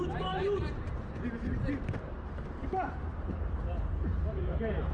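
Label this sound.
soccer game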